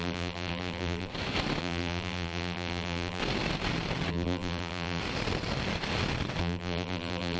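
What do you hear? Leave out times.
Kawasaki Z900 motorcycle riding along at speed: wind buffeting the microphone over the steady running of its inline-four engine.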